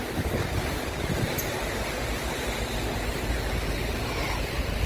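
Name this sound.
wind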